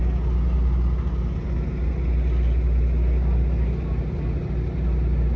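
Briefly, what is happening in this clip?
Heavy-duty wrecker's diesel engine running steadily, a low drone with no change in pitch.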